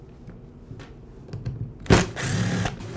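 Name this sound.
cordless drill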